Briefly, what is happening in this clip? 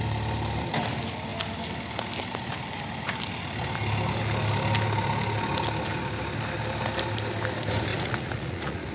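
An engine running steadily with a low hum, under general outdoor noise.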